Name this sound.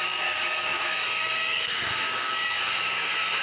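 power tool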